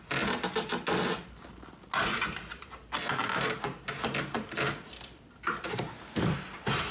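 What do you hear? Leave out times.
Irregular knocks, clicks and scraping of sheet metal as the air handler's heater-strip and control panel assembly is handled and shifted. The sounds come in clusters of several sharp strikes, with rubbing between them.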